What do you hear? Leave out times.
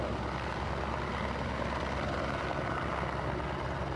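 Aérospatiale AS355F2 twin-turbine helicopter running steadily, its main rotor and turbines giving a continuous low hum under a broad rushing noise as it hovers and manoeuvres near the pad.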